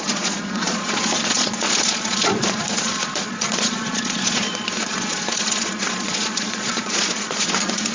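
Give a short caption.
Stiff green coconut leaves rustling and crackling as they are pulled and tucked by hand while weaving a nest.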